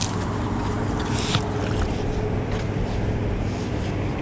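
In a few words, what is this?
engine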